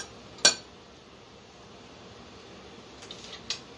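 A metal utensil clinking against a dish: a soft click, then a sharp clink about half a second in, and a couple of faint clicks near the end.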